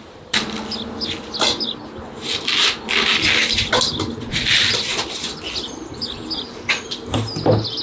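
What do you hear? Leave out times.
Birds chirping, with many short knocks, clicks and crunching sounds scattered through it.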